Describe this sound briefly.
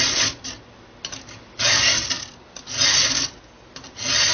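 Round chainsaw file in a filing guide rasping across a cutter tooth.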